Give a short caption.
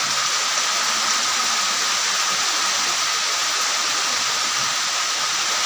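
Steady hiss of typhoon rain falling, mixed with wind in the trees and banana leaves.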